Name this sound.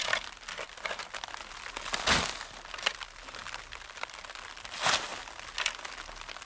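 cracking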